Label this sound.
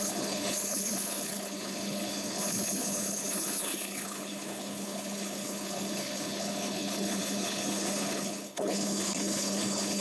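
lathe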